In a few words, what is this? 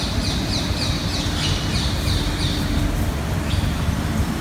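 bird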